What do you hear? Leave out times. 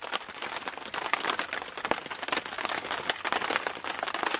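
Rain falling on a tent or tarp shelter, heard as a dense crackling hiss.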